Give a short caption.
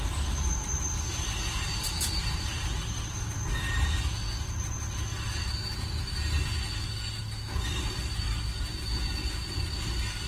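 Swedish Y1 diesel railcar running slowly on jointed single track, heard from the driver's cab: a steady low rumble of engine and wheels, with a thin high wheel squeal coming and going on the curves.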